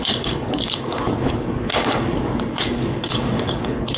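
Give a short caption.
Plastic LEGO pieces clicking and clattering as they are picked from a pile and handled, in scattered small clicks.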